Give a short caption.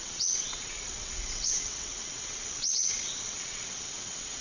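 Forest ambience: a steady high insect drone.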